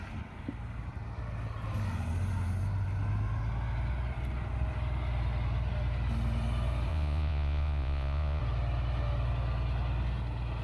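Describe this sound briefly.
Komatsu GD625A motor grader's diesel engine running steadily under load as the machine grades dirt.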